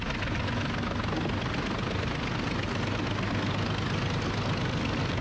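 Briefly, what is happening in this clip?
Claas Xerion tractor and Jenz HEM 583 drum wood chipper running steadily together, chipping tree-crown material: a deep engine drone under a continuous noisy rush.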